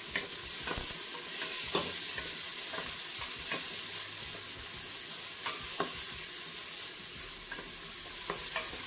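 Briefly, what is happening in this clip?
Chopped red onions frying in hot oil in a stainless steel pot: a steady sizzle, with scattered sharp knocks as a wooden spoon stirs them against the pot.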